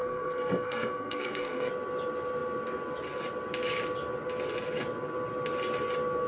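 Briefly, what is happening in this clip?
Electric arc welding: the arc crackles and sizzles irregularly and without a break as a steel railing post is welded, over a steady hum of a few fixed tones.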